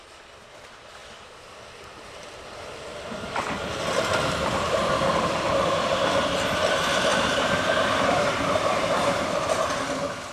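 Hamburg S-Bahn class 474 electric multiple unit passing on a curve: the rumble of wheels on rail swells as it approaches, stays loud for about six seconds with a steady tone over the rumble, then falls away quickly as the last car goes by.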